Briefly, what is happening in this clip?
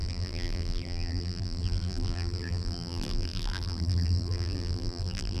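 Steady high-pitched trilling of crickets, with low rumble and scattered clicks from a fishing rod, line and lure being handled close by.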